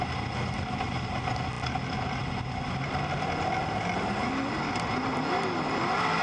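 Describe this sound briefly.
Sprint car engine heard from the cockpit, running steadily at low speed while rolling in formation.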